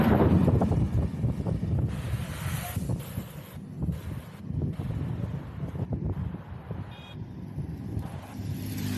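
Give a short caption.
A truck passing on the highway.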